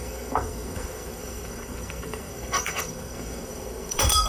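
Metal spoon stirring water in a glass beaker: a couple of light taps, then about four seconds in a quick run of sharp, ringing clinks as the spoon strikes the glass.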